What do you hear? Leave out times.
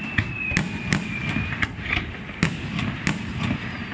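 Fireworks display: aerial shells and star mines bursting in quick, irregular succession, a rapid string of sharp bangs and crackles over a continuous low rumble.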